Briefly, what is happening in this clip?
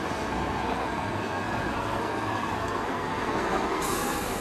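Scania 420 truck's diesel engine running steadily.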